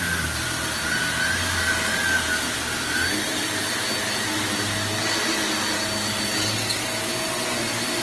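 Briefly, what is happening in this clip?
Bagless upright vacuum cleaner running steadily on a rug, its motor whine wavering up and down as the head is pushed back and forth.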